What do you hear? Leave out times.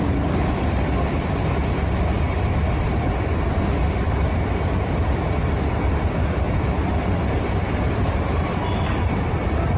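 Heritage passenger train hauled by a Class 31 diesel locomotive running along the line, heard from on board.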